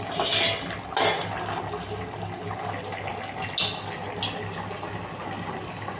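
Steel plate lid set down on an aluminium karai with a sharp clank about a second in, followed by two brief light metallic clinks near the middle. Under it, the chicken cooking in its own released juices gives a steady simmering hiss.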